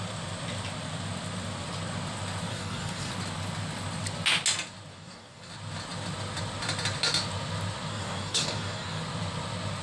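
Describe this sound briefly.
A steady low machine hum in a kitchen while a stainless-steel pot of water with coriander in it boils on the stove.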